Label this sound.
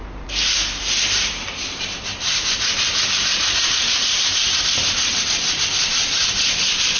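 sandpaper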